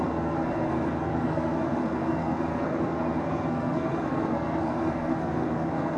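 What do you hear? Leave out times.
Steady cabin noise of a Boeing 737-800 in flight: the rush of its CFM56-7B turbofans and the airflow, with a few steady low hums running through it.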